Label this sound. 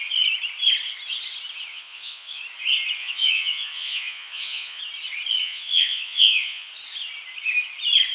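birds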